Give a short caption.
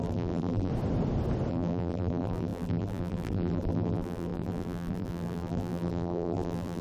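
Continuous rolling thunder.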